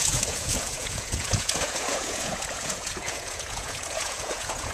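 Several dogs splashing as they leap off the bank into a pond and wade through the shallows: a continuous run of splashes and sloshing water, loudest in the first second or so.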